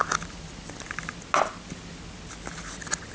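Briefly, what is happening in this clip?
Hollow plastic surprise-egg capsule handled and opened: scattered sharp plastic clicks and short rattles.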